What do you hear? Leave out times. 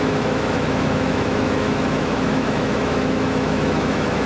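Decanter centrifuge and its solids-discharge screw conveyor running: a loud, steady machine drone with several constant hum tones.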